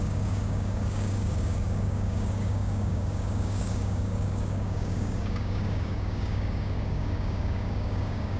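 A boat's engine running steadily with a low drone, the vessel under way through choppy water, with rushing water and wind noise over it.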